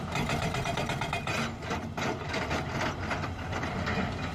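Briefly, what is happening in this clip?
Hydraulic rock breaker on a JCB tracked excavator hammering stone in bursts of rapid, even blows, over the steady running of the excavator's engine.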